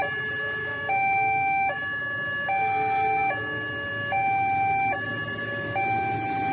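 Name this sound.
crossing alarm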